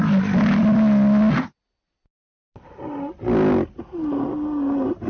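Rhinoceros calling: one long, steady call of nearly two seconds, then after a short pause a run of four shorter calls.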